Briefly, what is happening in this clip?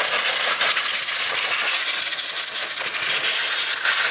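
Compressed-air blow gun hissing steadily, blowing dirt and carburettor cleaner out from around the diesel injectors before they are pulled.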